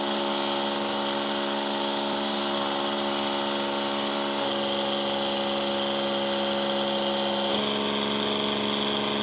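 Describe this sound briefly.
Small electric coolant pump running steadily, circulating hot antifreeze through a leaking radiator that is being sealed with stop leak. A steady hum whose tone shifts slightly a few times.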